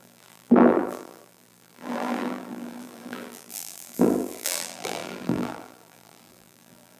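Glued hardwood strips knocked down onto a plywood workbench and slid against each other: one sharp knock about a second in, a scraping rub, then two more knocks.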